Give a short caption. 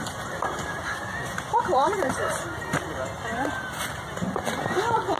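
Indistinct voices of people talking and calling at a distance, coming and going in short snatches, with a few sharp clicks.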